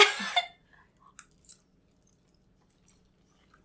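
A brief vocal sound in the first half second, then faint, sparse mouth clicks of chewing as forkfuls of spaghetti are eaten.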